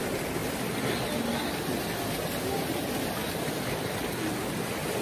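Small waterfall plunging into a rock pool: a steady, even rush of falling water.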